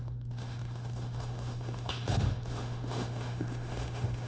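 Clear plastic packaging crinkling as it is handled, with one sharper, louder handling noise a little past halfway.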